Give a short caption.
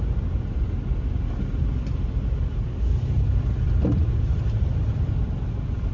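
Low, steady road and engine rumble of a car driving slowly, heard inside the cabin.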